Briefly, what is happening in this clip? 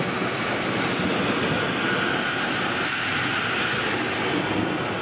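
Prototype buoyancy engine running with its pump on: a steady rushing noise from the tank and hoses.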